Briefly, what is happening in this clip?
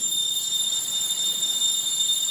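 Steady high-pitched insect chorus, an unbroken shrill tone over a fine pulsing buzz.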